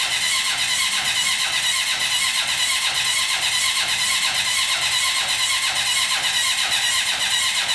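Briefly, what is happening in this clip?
Electric starter cranking the Honda CB750's inline-four engine, a steady whir with a fast, even pulse, as the flood-damaged engine is tried for the first time after getting spark and fuel.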